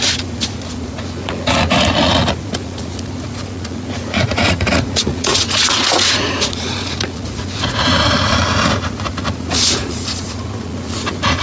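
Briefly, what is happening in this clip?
Craft knife blade cutting through card in short, irregular scratching strokes, with the sheet shifting and rubbing on the table between cuts.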